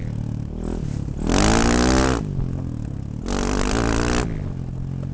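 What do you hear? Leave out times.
2009 KTM 450 dirt bike's single-cylinder four-stroke engine under way, its revs rising and falling continuously, with repeated short gusts of wind noise on the microphone.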